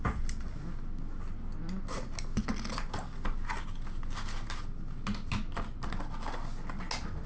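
Hands opening a cardboard card box and handling the paper and cards inside: scattered small clicks, taps and paper rustles.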